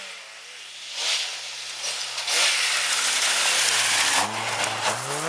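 Rally car on a snowy stage: the engine's revs fall as it comes into the corner, then climb again as it accelerates away. A loud hiss of tyres sliding on snow and ice rises about two and a half seconds in as the car passes close.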